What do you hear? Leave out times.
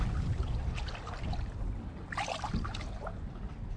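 Water splashing and sloshing as a large channel catfish is let go at the water's surface beside the boat, in two bursts.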